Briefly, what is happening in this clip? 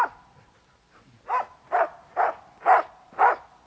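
A hunting laika barks up at a squirrel in a tree.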